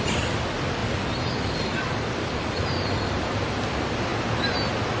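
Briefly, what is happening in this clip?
Surf washing up a beach as a steady rush of noise, with a few faint high chirps.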